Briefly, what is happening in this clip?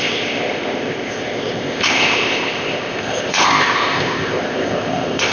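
Badminton rally.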